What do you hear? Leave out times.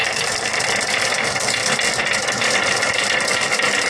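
Many glass marbles rolling down a carved wooden wave-track marble run: a continuous rolling rumble full of small clicks as the marbles knock against each other and the wood.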